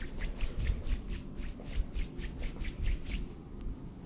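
A barber's palms being rubbed briskly together, slick with hair product just sprayed into them: quick back-and-forth swishes, about five a second, that stop shortly before the end.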